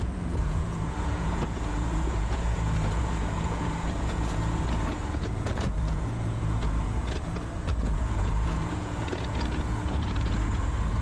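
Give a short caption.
Mini excavator's diesel engine running steadily while the machine tracks and swings its boom, with scattered knocks and clatter.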